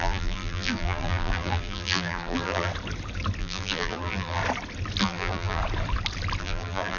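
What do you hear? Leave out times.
Kayak paddle strokes: the blades dip into the water and drip and trickle.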